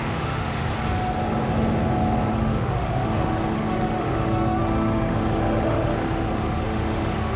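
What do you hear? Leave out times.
Concrete boom pump truck's engine running steadily.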